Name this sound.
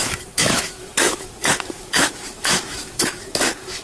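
metal tool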